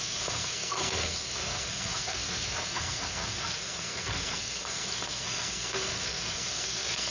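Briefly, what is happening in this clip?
Beef, shrimp and vegetables sizzling steadily in a frying pan while a utensil stirs them, with scattered clicks and knocks of the utensil against the pan.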